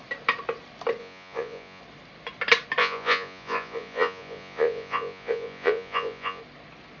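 Blender jar of thick blended sauce being knocked and tapped to empty it into a frying pan: a string of sharp knocks, each with a brief ring, bunched most tightly about two and a half seconds in.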